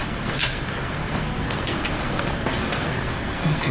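Scattered small clicks and knocks at irregular times over a steady low room hum: people settling into chairs at a witness table.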